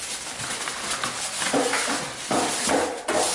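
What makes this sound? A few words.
aluminum foil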